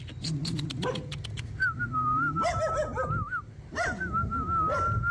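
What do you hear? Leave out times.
A person whistles in wavering, held tones to a dog while the dog answers with several sharp barks and yelps.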